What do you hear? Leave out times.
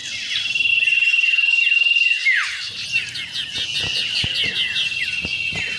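Common iora (cipoh) singing in the fast 'meriwit ngetir' style: quick downward-sliding whistles broken by a long, high rattling trill.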